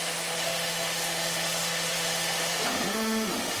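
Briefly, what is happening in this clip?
OX CNC router running.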